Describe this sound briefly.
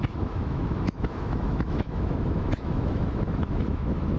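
Wind buffeting the microphone over the steady low rumble of a Jeep Rubicon driving on the road, with a few short pops or knocks from the wind hits or road bumps.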